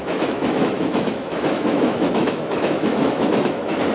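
A passenger train running past on the tracks close by, a steady rumble with a regular clatter of the wheels.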